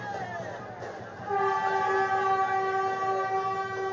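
Vande Bharat Express train sounding its horn, a steady chord of several tones held together, starting about one and a half seconds in and lasting nearly three seconds. Before and under it, a crowd shouts on the platform.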